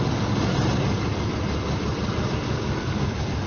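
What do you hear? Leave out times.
Oldsmobile Rocket 350 V8 with dual exhaust idling steadily, an even low rumble; the engine has recently been fitted with new cylinder heads.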